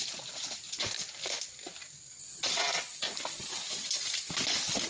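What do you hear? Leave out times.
Pole-mounted pruning blade hacking at the bases of oil palm fronds: irregular chopping knocks with crackling and rustling from the dry fronds, in spells of several strokes.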